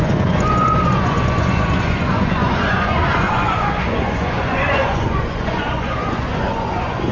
蕃薯村, Shueilin Township - Hamlet
Traditional New Year, The plaza in front of the temple, Very many children are playing games, Firecrackers, Motorcycle Sound, Zoom H6 M/S
Shuilin Township, 雲151鄉道, January 2014